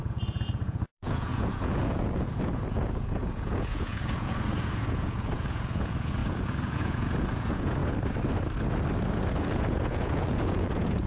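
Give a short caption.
Motor vehicle running on the move, a steady low rumble with wind buffeting the microphone.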